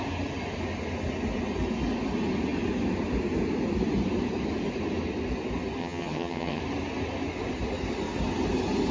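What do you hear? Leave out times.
NSB Class 69 electric multiple unit running along the platform and fading as it draws away, with wheel and rail noise.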